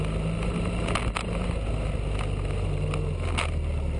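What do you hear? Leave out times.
Custom V12 motorcycle engine running while riding, heard from the bike itself; its note rises and falls with the throttle and gear changes. A few sharp knocks.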